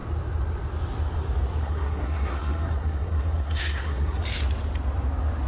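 Two short footsteps crunching on gravel and dry leaves, about three and a half and four and a half seconds in, over a steady low rumble.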